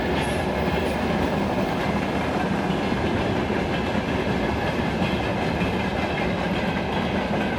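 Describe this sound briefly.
Freight train wagons (boxcars, gondolas and hopper cars) rolling past at a steady speed: a continuous, even noise of steel wheels running over the rails.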